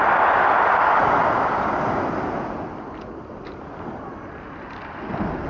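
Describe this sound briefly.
Surf breaking and washing up a pebble beach.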